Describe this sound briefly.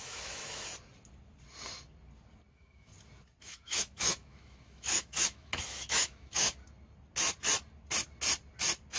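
Aerosol can sprayed through its straw onto a rear brake caliper bracket, to clean the pad slide areas.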